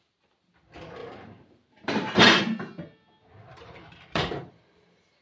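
A kitchen drawer being pulled open and pushed shut, with rattling and handling in between and a sharp knock near the end.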